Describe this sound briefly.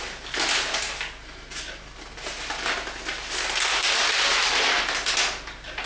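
Newspaper pages rustling and crinkling as they are turned and folded, in two long spells.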